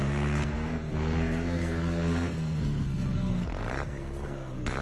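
Honda CRF110 pit bike's single-cylinder engine revving hard through an aftermarket carbon-fibre exhaust. The pitch holds high, sags about three seconds in and climbs back, then dips and rises quickly near the end.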